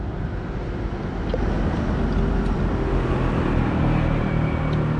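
A motor engine running, a steady low hum that grows louder about two seconds in and holds.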